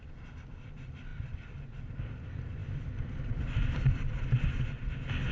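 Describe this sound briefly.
Mountain bike ridden fast over a bumpy, muddy dirt track: wind rushing over the camera's microphone, with tyres rumbling and the bike rattling.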